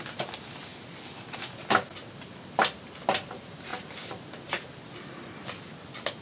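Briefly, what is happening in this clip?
Paper pages and a card folder being handled and rustled, with two longer rustling stretches early on and scattered light taps and clicks of tools and paper against a cutting mat.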